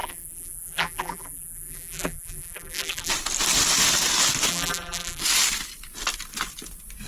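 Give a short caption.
Dry leaves and sticks crunching and snapping in scattered handfuls as a campfire site is cleared up.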